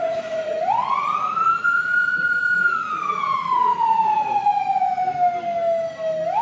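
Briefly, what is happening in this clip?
Emergency vehicle siren on a slow wail.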